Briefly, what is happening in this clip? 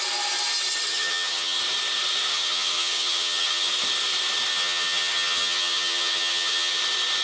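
Electric saw cutting a curve through plywood: a loud, steady sawing noise over the motor's whine.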